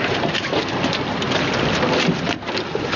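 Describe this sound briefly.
A steady rush of wind and water noise, broken by many scattered clicks and knocks.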